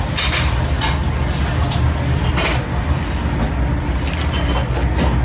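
Light clicks and clatters of small hard parts being handled by hand, a handful of them with the sharpest near the middle, over a steady low hum.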